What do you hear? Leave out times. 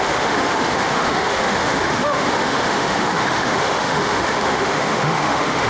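Steady rushing and rippling of a shallow river running over rocks.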